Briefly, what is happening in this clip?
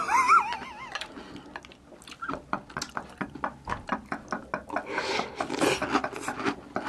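Wooden spoons clicking and scraping against glass bowls of chocolate cereal in milk, with crunchy chewing, and laughter breaking in now and then.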